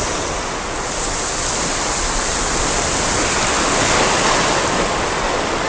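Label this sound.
ocean waves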